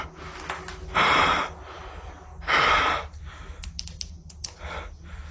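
A man's heavy breathing close to the microphone: a run of loud breaths about every second and a half, with a few faint sharp ticks about four seconds in.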